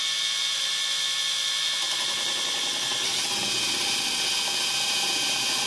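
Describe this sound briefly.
Makita power drill turning a spade bit through a wooden board.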